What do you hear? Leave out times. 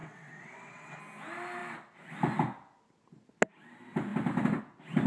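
Cordless drill driving a wood screw through an oak ski rack into a wall stud.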